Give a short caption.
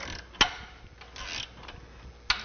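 Irregular metal clanks, scrapes and clicks as a new aftermarket catalytic converter is worked into place against its flange under a van, with a ratchet turned on the bolts.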